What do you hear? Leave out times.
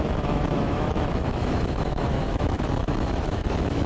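Motorcycle riding at speed: wind buffeting the microphone over a steady engine drone.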